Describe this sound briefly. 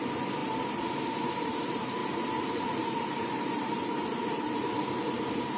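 Parquet floor-sanding machines and industrial dust-extraction vacuums running together: a loud, steady whine over a constant hiss.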